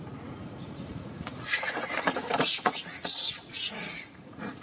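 Macaque screaming: a run of shrill, high-pitched screams starting about one and a half seconds in and lasting nearly three seconds, with a short squeal near the end. These are the distress screams of a young macaque being attacked and bitten.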